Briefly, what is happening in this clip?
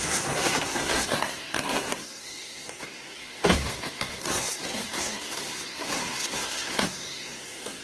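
Vacuum cleaner running with a wide floor nozzle on a metal wand, sucking paper confetti off carpet: a steady motor whine under a noisy rush of air, with the confetti crackling and rattling up the tube.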